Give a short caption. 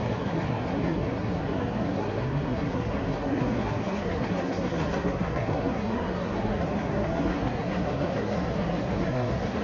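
Freight train cars rolling past: the steady noise of steel wheels running on the rails.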